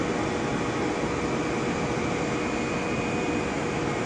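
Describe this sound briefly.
Steady drone of HDPE plastic-film machinery running: a blown-film extrusion line and a film printing press, with a few steady hum tones over an even mechanical noise.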